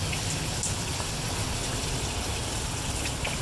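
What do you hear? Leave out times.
Steady light rain falling on grass and road, an even fine hiss of drops.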